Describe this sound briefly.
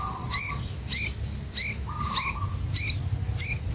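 Sooty-headed bulbul nestlings begging.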